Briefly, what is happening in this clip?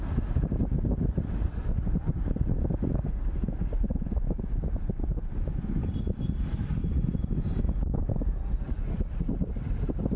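Steady noise of a moving vehicle, with wind buffeting the microphone.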